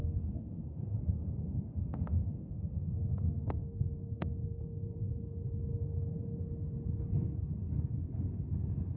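Jet airliner cabin noise during landing: a steady engine rumble with a constant hum, broken by a few sharp clicks about two to four and a half seconds in.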